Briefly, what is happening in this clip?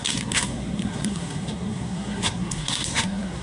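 Metallic gold slime being kneaded, poked and stretched by hand, giving irregular sharp clicks and pops, about eight of them, over a steady low hum.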